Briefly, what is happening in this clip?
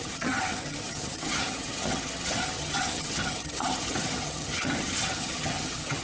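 Wooden spatula stirring and scraping sago pearl khichdi around a wok, with irregular scrapes and taps against the pan over a steady sizzle of the mixture frying. A steady low hum runs underneath.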